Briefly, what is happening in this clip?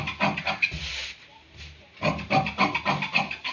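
Large tailor's shears cutting through cotton fabric, the blades rasping as they close stroke after stroke.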